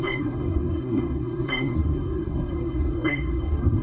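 Elevator car descending with a steady hum and low rumble, and a short high beep each time it passes a floor, three beeps about a second and a half apart.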